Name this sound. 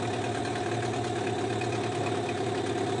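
outboard motor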